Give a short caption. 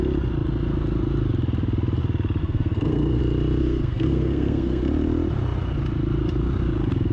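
Off-road motorcycle engine running under load, its pitch rising and falling as the throttle is worked.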